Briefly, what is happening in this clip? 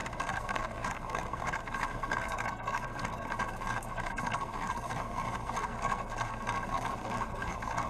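2012 Rheem Classic heat pump outdoor unit running, its condenser fan and compressor giving a loud, steady hum.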